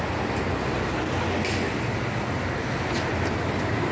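Steady rumble of road traffic, with a sharp click a little under two seconds in and two fainter clicks later.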